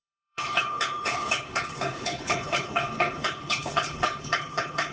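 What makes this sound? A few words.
metal tapping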